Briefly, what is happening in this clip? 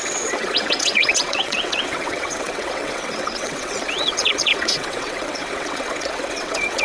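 A stream running steadily.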